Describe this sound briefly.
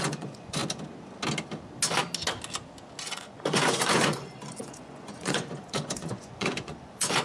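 Vintage 10-cent Golden Nugget one-armed bandit being played.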